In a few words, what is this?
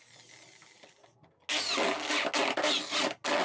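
power tool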